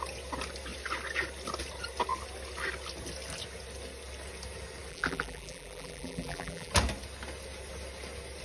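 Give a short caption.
Kitchen faucet running steadily into a stainless sink while dishes are washed by hand under the stream. A few sharp knocks of dishware sound through it.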